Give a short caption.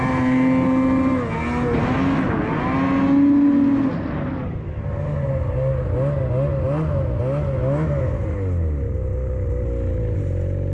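A snowmobile's 600R two-stroke engine revving hard on an uphill climb, its pitch swinging up and down with the throttle.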